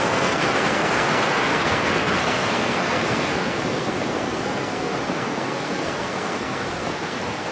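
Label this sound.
ocean waves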